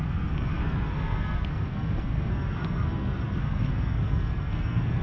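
Steady low rumble of outdoor city ambience, with a faint thin high tone throughout.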